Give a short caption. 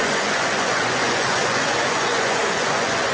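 Floodwater rushing steadily through an open storm-water drain channel after heavy rain.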